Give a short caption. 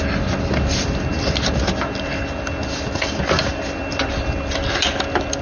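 Scattered clicks and light rattles of plastic and rubber air-intake parts being worked loose by hand in a car's engine bay, over a low steady rumble.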